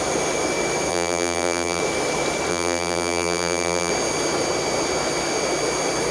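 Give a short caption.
Steady rushing hum of running aquarium equipment, unchanging throughout, with a few thin high-pitched whines held steady over it.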